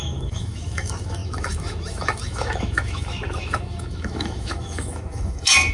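A horse crunching and chewing a carrot, a run of small crisp crunches, with two louder hissing bursts near the end over a steady low hum.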